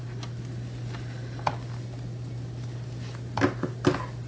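A few faint paper rustles and light clicks as a small cut sticky-note strip is handled over a planner page, mostly about three and a half to four seconds in, over a steady low hum.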